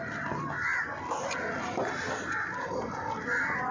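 Crows cawing, a call about every second.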